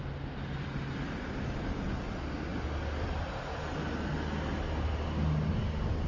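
Road traffic with a vehicle engine running, a low steady hum; a deeper engine note takes over about two and a half seconds in.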